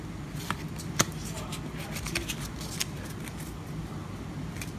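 Pokémon trading cards being handled and sorted in the hands: faint, scattered rustles and flicks of card stock, with one sharper click about a second in.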